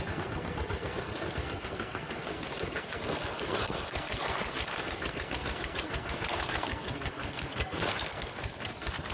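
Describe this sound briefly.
Two-wheel walk-behind tractor's single-cylinder diesel engine chugging steadily as it pulls a trailer along a rough dirt track.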